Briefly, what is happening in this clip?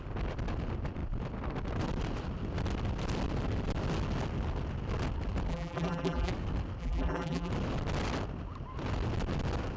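Windstorm gusts buffeting the microphone.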